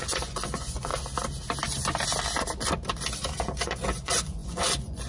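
A sheet of paper being torn into a strip and handled: a steady run of irregular crackles and rustles.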